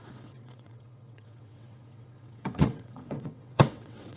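Plastic latches on a Wilderness Systems kayak crate being snapped shut by hand: three sharp clicks about a second apart in the second half, after quiet handling of the box.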